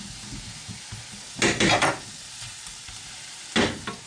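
Vegetables sizzling steadily in an iron skillet, with a wooden spatula scraping and knocking against the pan about one and a half to two seconds in. Near the end, a couple of sharp knocks as a glass lid is set onto the pan.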